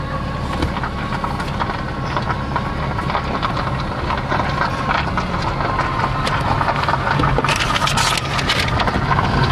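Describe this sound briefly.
Car running down a concrete parking-garage ramp, heard from inside the cabin.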